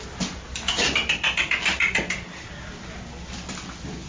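A dog's claws clicking and scrabbling on a tile floor, a quick run of clicks about a second in that dies away after about two and a half seconds.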